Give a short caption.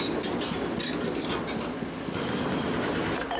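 Excavator working on a track demolition.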